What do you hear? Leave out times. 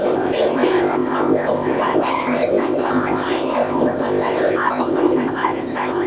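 Indistinct chatter of many people talking at once, with no one voice standing out.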